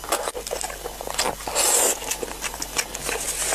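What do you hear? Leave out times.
Close-miked eating.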